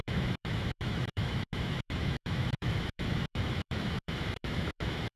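Steady hiss of room noise with no speech, chopped by brief regular dropouts about three times a second.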